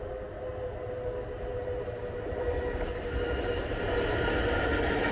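Pågatåg electric multiple-unit passenger train approaching and running past along the platform. Its rolling rumble and a steady electric whine grow louder as it nears.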